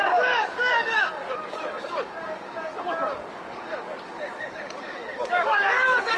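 Several voices shouting across a rugby pitch during open play, calls overlapping. The shouts are loudest at the start and again over the last few seconds, with a quieter lull in between.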